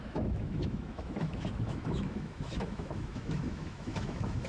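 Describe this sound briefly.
Swan-shaped pedal boat under way.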